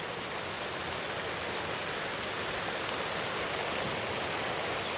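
Drizzle falling on grass and leaves, a steady hiss with a couple of faint ticks.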